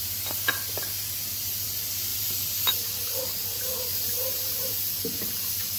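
Sliced onions sizzling in hot oil in a metal pot as they are stirred with a wooden spoon, with two sharp knocks about a half and two and a half seconds in. The sizzle drops off suddenly near the end.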